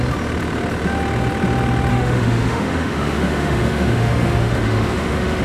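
Heavy vehicle engine idling steadily.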